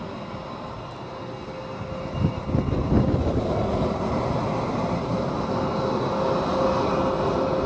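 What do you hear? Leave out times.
F-22 Raptor's twin Pratt & Whitney F119 turbofans running at taxi power with a steady whine.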